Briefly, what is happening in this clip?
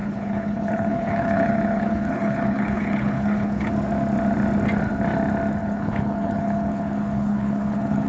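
John Deere excavator's diesel engine running steadily, with a steady whine over the low hum.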